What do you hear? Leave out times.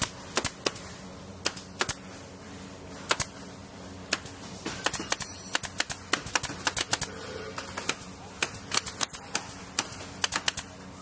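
Pneumatic nail gun firing into aluminium, a series of sharp snaps at irregular spacing.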